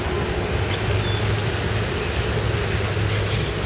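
Steady outdoor background noise: a low hum under a soft even hiss, with no distinct event standing out.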